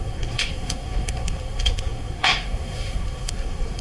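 A few sharp clicks as a MacBook Pro's magnetic MagSafe power connector is pulled from the laptop and the cable is set down: a small click about half a second in, and a loud, sharp one about two and a half seconds in.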